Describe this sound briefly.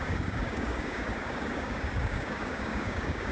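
Shallow stream running over stones, a steady rush of water, with wind rumbling on the microphone.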